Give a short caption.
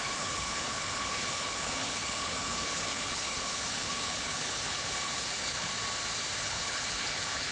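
Aircraft engines running loud and steady, with several high whining tones held at constant pitch.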